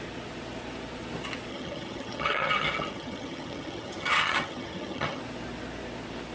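A sharp metallic clink on a stainless steel cooking pot about two and a half seconds in, then a softer scraping rustle at the pot a couple of seconds later and a small tick, over a faint steady hum.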